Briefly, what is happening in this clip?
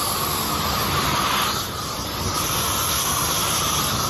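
Propane weed-burner torch running with a steady hiss as its flame is swept over wooden boards.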